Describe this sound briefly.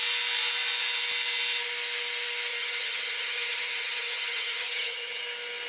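Metal lathe turning down the outside diameter of a metal bar: a steady whine from the running lathe with the hiss of the cutting tool.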